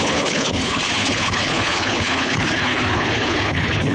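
Formation of three twin-engine WWII bombers (A-26 Invader, Lockheed C-60 Lodestar and B-25 Mitchell) passing overhead, their radial piston engines and propellers giving a steady, loud drone.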